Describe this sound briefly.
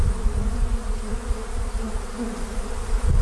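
Dense, steady buzzing of many honeybees flying around a hive entrance: robber bees from a strong colony attacking a small, weak hive in a robbing frenzy.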